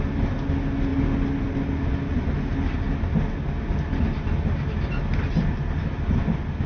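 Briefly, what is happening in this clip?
Steady rumble of a moving diesel multiple-unit passenger train heard from inside the carriage, with a few short knocks from the wheels on the track.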